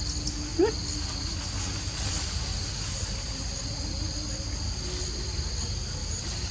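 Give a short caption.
Steady high-pitched drone of forest insects, several tones held together throughout.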